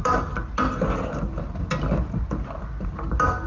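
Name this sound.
pot and spoon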